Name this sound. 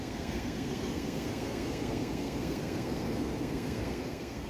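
ocean surf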